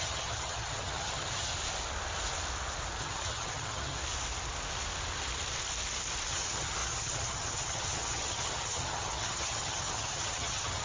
installation Forteresse (2) de l'artiste UPGRAYYDD RECIDIVEToulouse, France - Une installation faite de couverture de survie dans le vent
Son pris dans une exposition sauvage "Crève Hivernale".
Je suis devant une installation de UPGRAYYED RECIDIVE : un abris fait de bandelette de plastique. Avec le temps, cet abris appelé "Forteresse" s'est détérioré et le vent s'est mis à agiter ces lambeaux de plastique. On dirait presque que ces forteresses sont vivantes et me murmurent des poèmes dans une langue inconnue.
Pour apprécier au mieux la prise son, écouter au casque car la prise son est binaurale (son à 360degré).
16 January 2017, 19:40